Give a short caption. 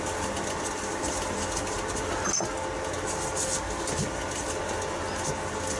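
Metal parts being handled on a small metalworking lathe.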